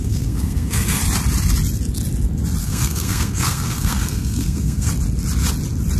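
Thin plastic bag crinkling and rustling in the hand as its dry food is shaken out into a steel pot and the bag is crumpled, in irregular bursts over a steady low rumble.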